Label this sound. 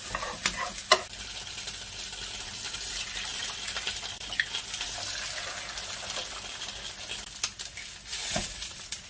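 frying pan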